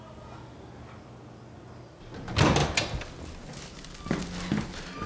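An apartment door is unlatched and opened: a loud clack about halfway through, then a few lighter knocks and rattles as it swings.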